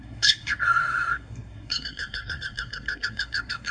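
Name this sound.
cockatiel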